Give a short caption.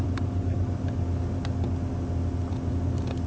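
Nitrogen flowing from the cylinder through the regulator and hoses into the air-conditioning system to pressure-test a fresh braze joint.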